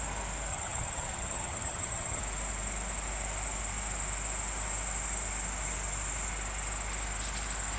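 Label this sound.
insect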